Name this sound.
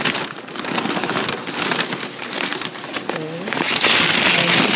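packing paper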